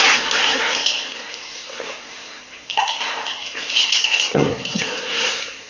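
Sipping a drink through a straw from a glass mason jar, then the jar set down on the table with a knock about four and a half seconds in.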